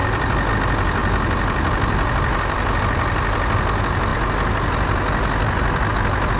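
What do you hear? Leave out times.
2004 Scania 580's 15.6-litre V8 diesel engine idling steadily.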